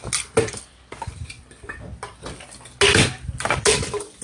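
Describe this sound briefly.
Dry firewood branches being chopped with a hatchet and broken up.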